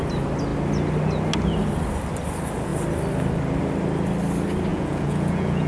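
Steady low engine hum, with faint short bird chirps and one sharp click about a second in.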